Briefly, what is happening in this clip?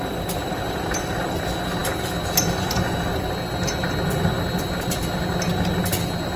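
Vevor MX 400 mini lathe running steadily while a drill bit fed from the tailstock bores a hole in the spinning workpiece, with a faint steady motor whine and scattered irregular ticks.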